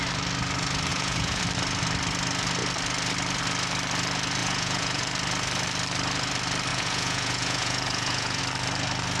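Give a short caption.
An engine running steadily at one speed, with the hiss of a fire hose spraying water onto a smouldering tree stump.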